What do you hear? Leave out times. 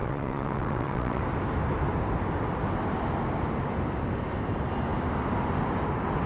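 Steady, distant city traffic hum.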